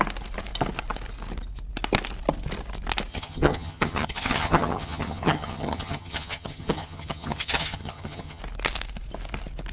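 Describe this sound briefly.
Dip-dyed gym chalk blocks being snapped and crushed by hand: a dense run of irregular sharp cracks and crunches over continuous powdery crumbling.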